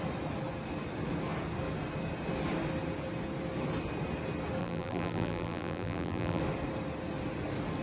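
F-C25 automatic facial-tissue packing and sealing machine running with the tissue machinery around it: a steady mechanical din with a faint steady tone through it.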